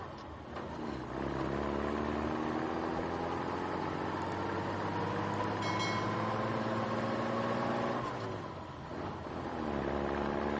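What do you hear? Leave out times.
Truck engine sound, accelerating.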